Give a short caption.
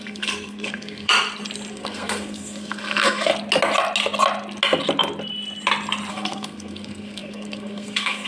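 Metal ladle clinking and scraping against the inside of a pressure cooker in irregular strokes as ground coconut paste is added and stirred into cooked vegetables, over a steady low hum.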